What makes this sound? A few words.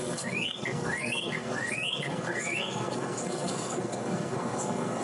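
wolf; cardinal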